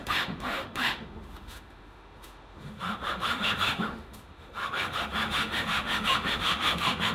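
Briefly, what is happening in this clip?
Hand tool sawing or rasping a cabreuva wood blank in rapid back-and-forth strokes. The strokes come in spells.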